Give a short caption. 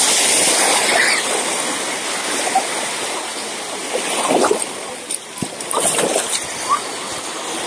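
Black Sea surf breaking and washing onto a sandy beach: a steady rushing wash that swells and eases.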